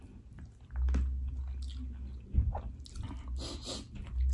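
Close-up chewing and mouth sounds of people eating noodles and meats by hand, with scattered clicks, a knock about two and a half seconds in, and a low rumble through much of it.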